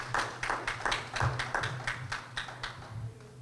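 Applause from a small audience: distinct hand claps, a few per second, that thin out and stop about two and a half seconds in.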